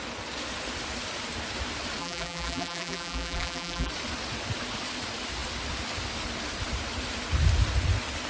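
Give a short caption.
Steady rush of flowing water.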